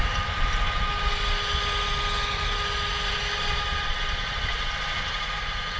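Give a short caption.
John Deere 8RX tracked tractor running under load, pulling a Maschio power harrow through the soil: a continuous engine drone with a steady whine.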